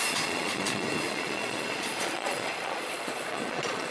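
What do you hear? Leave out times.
Container wagons of a JR Freight train rolling past, a dense rumble with wheels clicking over rail joints and a thin high tone from the wheels. The sound fades steadily as the train draws away.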